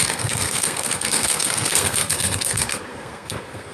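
Clear plastic jewellery pouches rustling and crinkling as they are handled, a dense run of small crackly clicks that stops about three seconds in.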